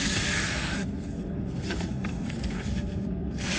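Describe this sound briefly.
A folding knife's thin hollow-ground blade slicing through a sheet of paper receipt several times, a paper-cutting test of its edge. Each cut is a short hissing rasp.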